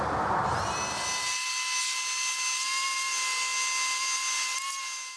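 Benchtop mini milling machine running, a steady high motor whine with a rushing noise under it for the first second and a half; it fades out just before the end.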